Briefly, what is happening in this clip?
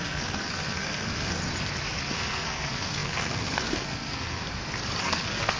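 Sea waves washing over a beach of rounded pebbles, a steady rushing with many small clicks of stones knocking together, over a low rumble.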